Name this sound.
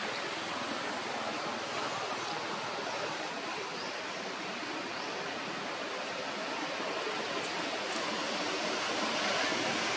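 ambient noise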